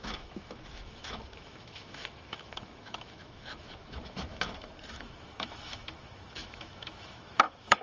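Small draw knife shaving a maple knife handle clamped in a bench vise: irregular short scraping cuts, with two sharp knocks close together about seven and a half seconds in.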